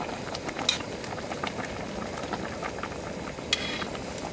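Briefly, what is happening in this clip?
A pot of liquid boiling at a steady bubble.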